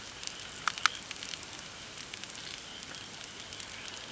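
Wood campfire crackling quietly, with scattered small pops and two sharper ones about a second in.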